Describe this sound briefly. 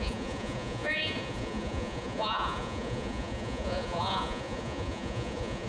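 Three brief, high-pitched calls in a woman's voice, the kind of short cue or praise sounds given to a dog at heel, over a steady low hum.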